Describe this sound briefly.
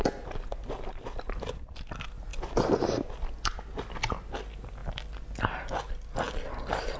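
Close-miked eating: wet chewing with many small mouth clicks, and several longer slurps as noodles are drawn into the mouth.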